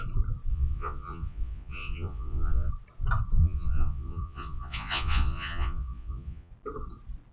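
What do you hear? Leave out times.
Gloved hands handling trading cards, card packs and clear plastic holders: scattered clicks, taps and rustles of plastic and card.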